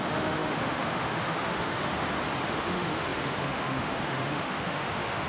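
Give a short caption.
Water rushing steadily over a low river dam's weir.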